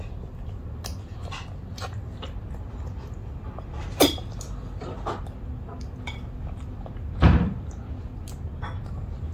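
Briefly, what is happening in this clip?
Small children eating instant fried noodles: quiet chewing, with plastic forks scraping and clicking against a ceramic plate.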